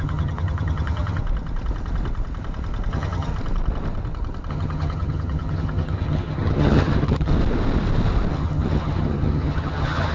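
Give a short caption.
Kubota single-cylinder diesel on a small outrigger fishing boat running steadily under way, a fast even chugging beat, over rushing wind and water.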